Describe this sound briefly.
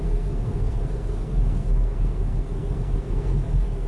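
Car interior road noise while driving: a steady low rumble of engine and tyres with a constant hum, heard from inside the cabin.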